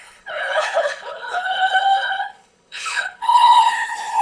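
Young women laughing helplessly behind their hands: two long, high-pitched, whining laughs of about two seconds each, with a short break between.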